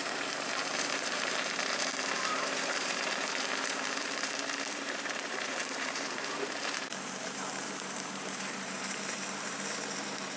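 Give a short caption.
Whole bass sizzling in a wire basket on a grill, a steady hiss of fat and juices cooking, with a steady low hum underneath.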